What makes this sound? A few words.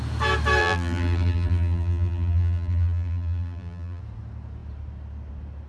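vehicle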